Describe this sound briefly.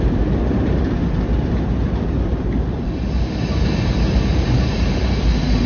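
A heavy diesel locomotive engine running with a deep, steady rumble as a standard-gauge heritage train moves along the platform.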